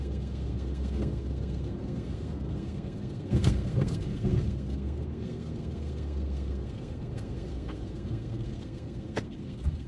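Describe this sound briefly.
A car driving, heard from inside the cabin: steady low engine and road rumble.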